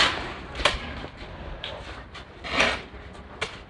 kleine stadtbaustelle im fussgängerzentrum, morgens
soundmap nrw:
topographic field recordings, social ambiences
mittelstrasse, fussgängerzone